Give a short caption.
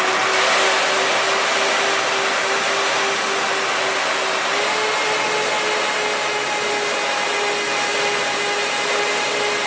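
HobbyKing B-25 model aircraft's twin electric motors and propellers whining steadily in flight, over the rush of air past the airframe.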